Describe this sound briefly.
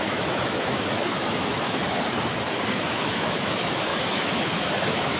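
Rocky mountain river rushing steadily over stones in shallow rapids and small cascades.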